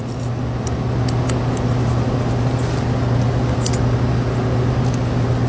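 A few faint, irregular clicks of a lock pick setting pins in a brass see-through practice lock, over a steady low hum.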